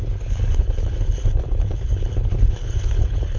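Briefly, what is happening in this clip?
Battery-powered RC car driving over lawn grass, heard from a camera mounted on its body.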